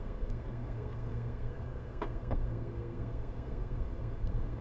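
Steady low background rumble, with two short sharp clicks about a quarter second apart midway.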